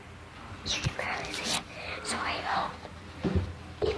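A girl whispering close to the phone's microphone, starting about a second in, with a soft bump near the end.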